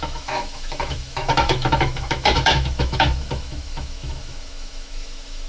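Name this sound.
kitchenware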